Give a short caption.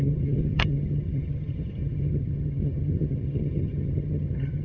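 Steady wind rumble buffeting the microphone of a camera moving fast down a dirt trail.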